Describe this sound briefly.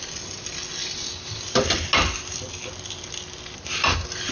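Beaten egg sizzling in a rectangular tamagoyaki pan on a gas stove, with a few sharp knocks and scrapes of a spatula against the pan as the omelette is rolled.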